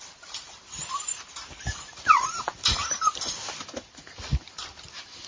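Dogs in a pen whining: a few short, high squeaky whines that bend up and down around the middle, among scattered clicks and rustles.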